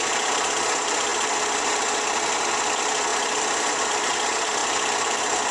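Movie film projector running: a steady mechanical whirr with a rapid, even clatter that does not change.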